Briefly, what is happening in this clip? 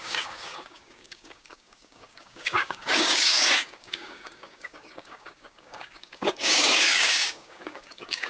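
Close-miked eating: wet chewing and many small clicks of chopsticks on plates.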